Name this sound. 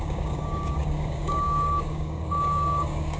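excavator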